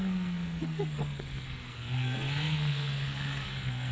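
Mini Cooper's four-cylinder engine pulling at high revs as the car is driven hard on grass, the revs easing off over the first two seconds and then holding steady.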